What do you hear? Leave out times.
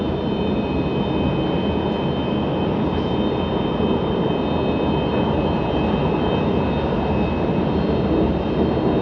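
Inside a CSR Zhuzhou light-rail car pulling away from a station.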